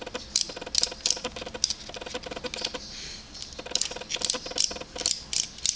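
Stripped swashplate servo of a Blitz RCWorks Rogue 500 RC helicopter, its gears giving rapid, irregular clicks as the servo is worked, with a brief lull about three seconds in. The clicking is the sign of stripped servo gear teeth.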